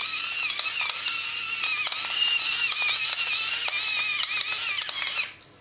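Pepper mill grinding peppercorns: a steady grinding with a constant high whine and many small cracking clicks, which stops about five seconds in. A few light knocks follow.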